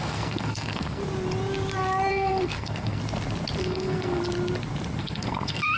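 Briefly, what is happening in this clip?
Kittens mewing during bottle-feeding.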